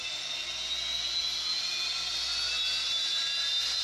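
Sound decoder in an N scale Rapido Turbo Train model playing gas-turbine engine start-up from its onboard speaker: a turbine whine of several tones slowly rising in pitch and growing louder as the engines spool up.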